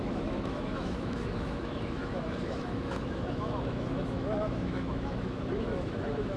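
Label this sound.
ambience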